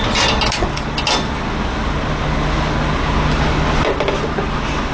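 A few light clicks and taps from a lighter being worked at an alcohol stove and then set down on a tabletop, with a faint steady hum underneath.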